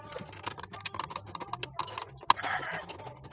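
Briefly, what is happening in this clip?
Screwdriver and small metal parts of a ceiling fan clicking and clinking as the screws holding the blades to the motor housing are worked loose, with a steady stream of sharp clicks.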